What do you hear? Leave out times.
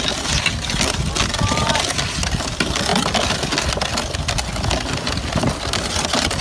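Small wooden cart drawn by two rams rattling and knocking as it rolls over a dirt road, with the rams' hooves clopping: a steady run of small irregular knocks.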